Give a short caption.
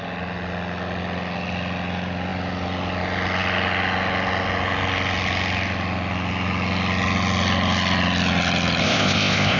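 Fokker Dr.I triplane replica's propeller engine running steadily in flight.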